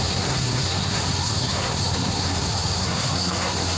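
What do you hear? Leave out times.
Crickets chirring steadily over a low, steady hum, with a few faint clicks scattered through.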